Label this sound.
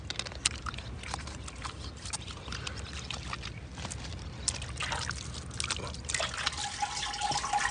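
whey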